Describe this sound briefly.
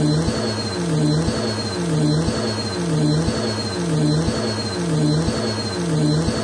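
Bissell upright vacuum cleaner running over a shag rug.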